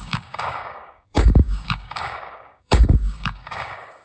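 .30-06 rifle firing: two shots about a second and a half apart, after the echo of a shot fired just before. Each shot's echo rolls off over about a second.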